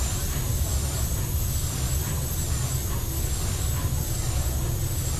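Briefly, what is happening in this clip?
The 1912 paddle steamer Schönbrunn's steam engine running at half speed: a loud, steady low rumble of the working engine with a regular rhythmic beat from its moving rods and cranks.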